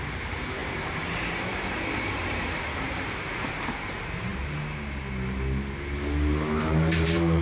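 A motor vehicle engine runs steadily, then from about halfway through it grows louder and rises in pitch as it revs up, dropping away right at the end. A single sharp knock comes near the end.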